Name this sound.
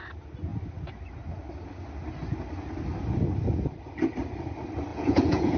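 electric train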